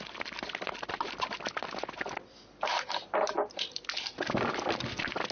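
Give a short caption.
Gloved hands dropping and pressing a crumbly potato mixture into sheet-metal trough molds.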